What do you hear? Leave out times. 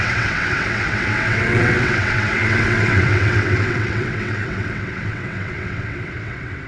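Snowmobile engine running at speed on the move, its pitch rising and falling with the throttle.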